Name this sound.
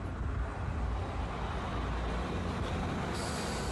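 traffic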